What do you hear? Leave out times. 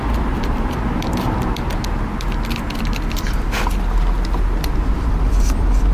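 Screwdriver scraping and clicking inside a car's fog-light housing, cleaning out the opening, as a run of small sharp clicks and scrapes.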